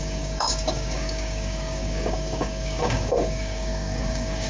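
Kitchen handling sounds as ginger paste is added to raw beef in a steel bowl: a sharp click about half a second in, then a few soft taps and squishes, over a steady faint hum.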